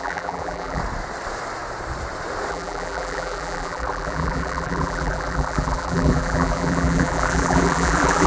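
Isuzu D-Max pickup driving slowly through a waterlogged, muddy rut, engine running and tyres churning through water and mud. It grows louder as the truck comes up close over the last few seconds.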